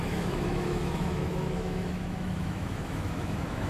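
A motor vehicle engine running in the background: a steady low drone with a faint held tone that fades about three seconds in.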